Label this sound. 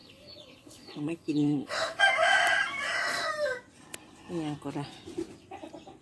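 rooster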